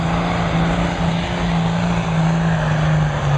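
A John Deere farm tractor's diesel engine runs hard under full load while pulling a weight-transfer sled. It holds a steady note, and the pitch drops a little near the end.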